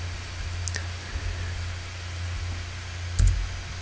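Computer mouse clicks over a faint steady low hum: a light click about a second in and a louder one about three and a half seconds in.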